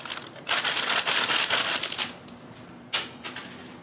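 Crinkly plastic cat toy rustling and crackling: about a second and a half of rapid crackle, then a shorter burst about three seconds in.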